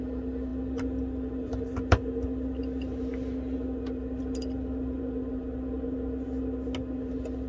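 A steady low electrical hum, with a few faint clicks of a small screwdriver and parts on the opened iPhone 11. One sharper click comes about one and a half seconds in.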